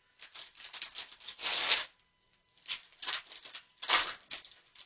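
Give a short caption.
Foil wrapper of a football trading-card pack being torn open and crinkled by hand.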